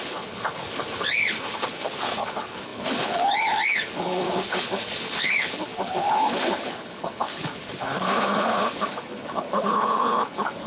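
Chickens clucking with a few short calls, over the rustle of dry straw being pushed into nest boxes.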